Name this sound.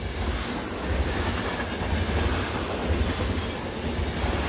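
rumble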